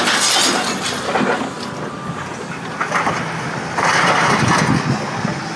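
Concrete and timber rubble cracking and crashing as an excavator's demolition grab tears into a building. There is a burst about half a second in and a louder crash about four seconds in.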